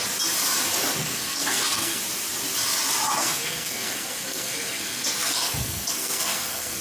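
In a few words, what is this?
frying pan stirring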